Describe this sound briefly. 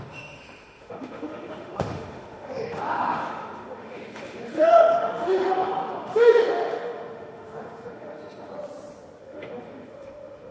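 Futsal ball kicked and bouncing on a sports hall floor, with players' shouts echoing in the hall.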